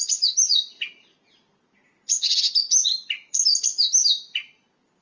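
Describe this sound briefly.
Mongolian lark singing.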